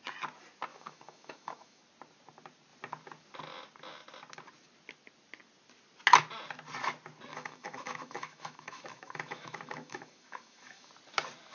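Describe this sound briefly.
Handling of a plastic figure and its stand: sharp plastic clicks and knocks.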